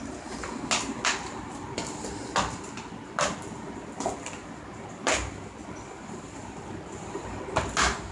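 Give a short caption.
Irregular sharp cracks and creaks from the plastic casing of a closed Samsung notebook computer flexing under a person's shifting weight as it is stood on.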